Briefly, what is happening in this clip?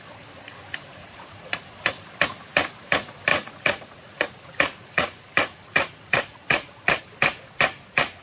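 Hammer driving nails into a bamboo gate panel.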